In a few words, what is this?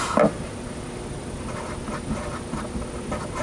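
pencil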